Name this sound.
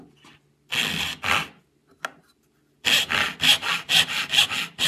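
hand saw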